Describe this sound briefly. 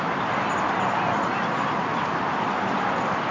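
Steady outdoor background noise with a few faint, short, high bird chirps scattered through it.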